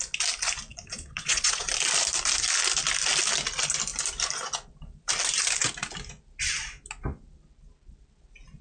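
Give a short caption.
The foil wrapper of a 2020 Bowman Baseball Jumbo pack being torn open and crinkled by hand, in repeated bursts of crackling.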